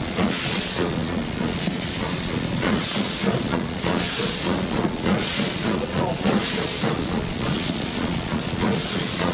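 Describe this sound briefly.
Exhaust of an LSWR B4 0-4-0 dock tank steam locomotive hauling a loaded rail train.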